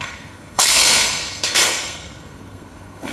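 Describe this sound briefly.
A weightlifter's sharp, forceful exhales during barbell deadlift reps.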